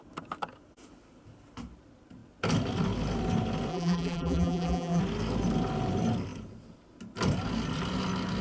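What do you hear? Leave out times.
Old lathe running under power while a tool cuts a helical gear tooth in a brass blank.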